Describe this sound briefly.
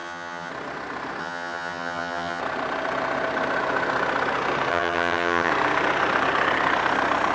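Tractor-driven forage harvester running while chopped corn silage is blown into a trailer: a steady engine hum under a rushing hiss.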